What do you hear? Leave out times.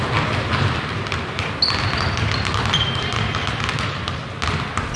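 Several basketballs bouncing irregularly on a hardwood court in a large arena during a shootaround, with indistinct voices underneath.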